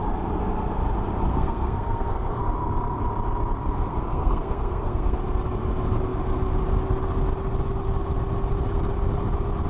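Rental racing kart's small single-cylinder engine heard onboard at full throttle down the straight, its pitch climbing slowly and steadily as the kart gathers speed, with a rushing noise of wind and vibration on the camera.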